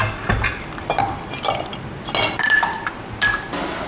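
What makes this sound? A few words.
ice cubes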